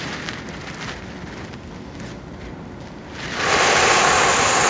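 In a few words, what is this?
breathing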